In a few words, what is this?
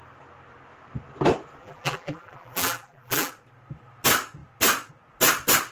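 wooden lever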